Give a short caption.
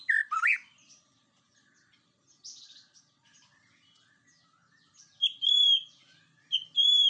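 White-rumped shama (murai batu) singing.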